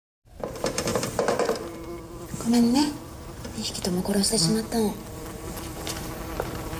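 Silence for about a second, then blowflies buzzing close up in a glass box, the buzz swelling in a few loud passes that rise and waver in pitch.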